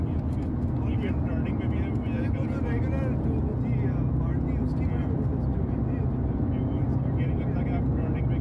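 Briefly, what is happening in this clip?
Supercharged 6.2-litre Hemi V8 of a Dodge Durango SRT Hellcat heard from inside the cabin.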